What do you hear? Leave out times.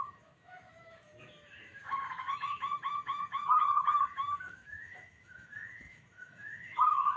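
Zebra dove (perkutut) cooing, some coos long and single, others in rapid stuttering runs. Another bird's short rising call repeats steadily behind it.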